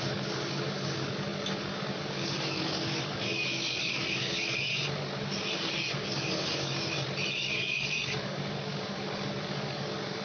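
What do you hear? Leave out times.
Electric motor spinning a wheel at a steady hum.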